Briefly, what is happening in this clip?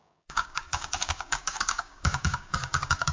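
Typewriter keys clattering in a fast, uneven run of keystrokes.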